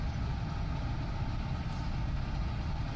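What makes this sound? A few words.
diesel locomotive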